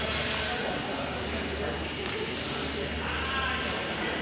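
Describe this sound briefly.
Voices chattering and echoing in a large gym hall, with scattered sharp metallic clicks and pings: steel longsword blades striking during a sparring bout.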